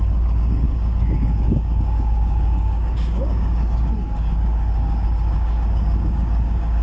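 Hyundai D8AV diesel engine of a 12-wheel self-loading truck running steadily at low revs.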